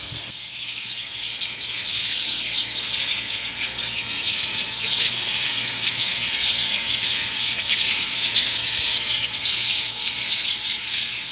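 A dense chorus of many small birds chirping all at once, with a faint steady hum underneath.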